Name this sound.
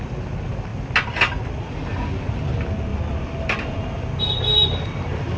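utensils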